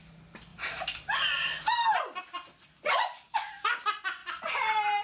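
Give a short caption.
Women's voices in wordless, exaggerated cries and laughter: a run of short calls that swing up and down in pitch, one after another.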